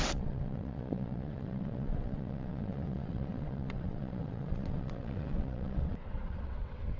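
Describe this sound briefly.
Floodwater rushing and pouring over a washed-out road edge: a loud, steady rush.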